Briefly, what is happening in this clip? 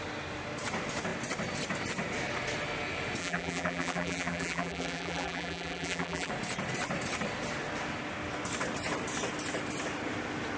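Automatic corrugated cardboard partition assembly machine running: continuous mechanical clatter with many rapid clicks and knocks.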